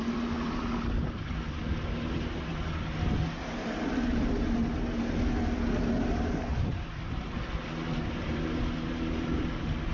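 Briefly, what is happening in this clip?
Johnson two-stroke outboard motor running with the boat underway, its note shifting several times, over wind noise on the microphone and water rushing past the hull.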